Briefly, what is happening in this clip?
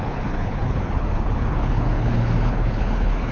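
City street traffic noise: cars driving past on the road with a steady rumble.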